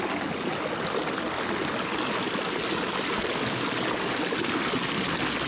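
Small stream of water splashing and trickling over rocks, a steady rush of water.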